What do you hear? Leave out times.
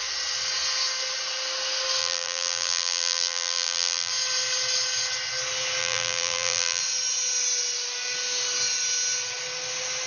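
Small handheld rotary tool running at a steady high whine while its bit grinds out the grooves that the thread has worn into a hole on an old Adler shoemaker's sewing machine. A grinding hiss swells and fades as the bit works against the metal.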